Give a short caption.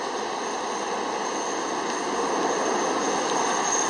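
Regional multiple-unit passenger train running into the station and passing close by, a steady rumble of wheels and running gear that swells as it goes past.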